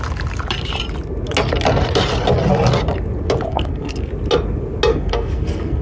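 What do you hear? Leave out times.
Domestic cat meowing several times, each call falling in pitch, amid scattered clinks and knocks of bowls and utensils being handled.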